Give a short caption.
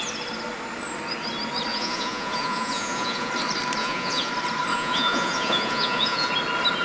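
Modernised EN57 electric multiple unit pulling away.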